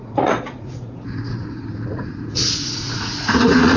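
A dish knocks down on the counter, then about two and a half seconds in a kitchen tap is turned on and water runs with a steady hiss, with dishes clattering under it near the end.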